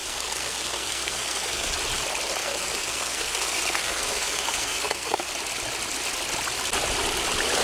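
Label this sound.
waterfall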